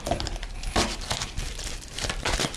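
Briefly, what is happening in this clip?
A deck of tarot cards shuffled by hand.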